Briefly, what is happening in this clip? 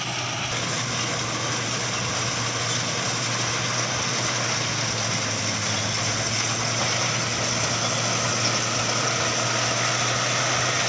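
Crown MCH-2000 PJ Star combine harvester running steadily as it harvests corn, with its engine hum under the noise of the cutting and threshing machinery.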